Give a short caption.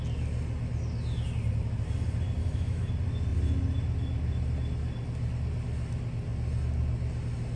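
A steady low rumble with a faint hum runs underneath.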